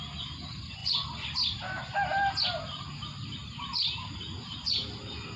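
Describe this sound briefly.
Countryside birdsong.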